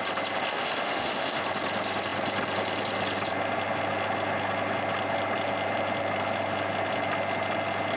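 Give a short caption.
Metal lathe running steadily while machining the central area of a copper plate clamped to its faceplate.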